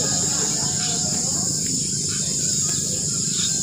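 Steady high-pitched chorus of insects, typical of field crickets, running unbroken in the background.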